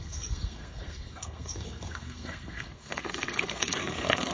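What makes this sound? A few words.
pouring liquid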